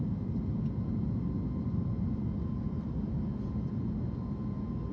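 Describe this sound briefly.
Cabin noise of a Boeing 737 MAX 8 climbing after takeoff, with its CFM LEAP-1B engines at climb power: a steady low rumble of engines and airflow.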